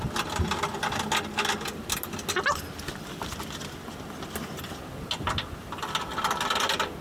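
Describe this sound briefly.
Small clicks, taps and scrapes of a T20 Torx screwdriver undoing screws in a washing machine's lower front panel, with some rustling of handling.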